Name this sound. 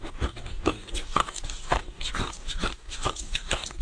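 ice chewing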